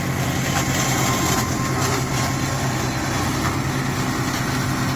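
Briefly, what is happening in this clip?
Same Explorer II 60 Turbo tractor's diesel engine running steadily while it drives a Maschio Giraffe flail mulcher, with a steady whine over the engine note.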